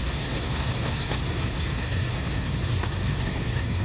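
Hot oil sizzling faintly and steadily around pieces of food deep-frying in a small pot, a soft hiss with small scattered crackles.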